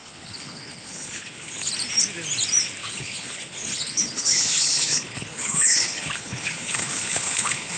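Rustling and light pattering as a troop of gray langurs moves through dry grass, with scattered short, high chirps and squeaks. It grows louder about a second in.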